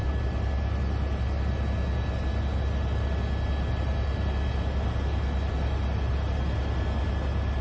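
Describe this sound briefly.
Helicopter in flight heard from on board: a loud, steady drone of rotor and turbine, with a thin steady whine high above it.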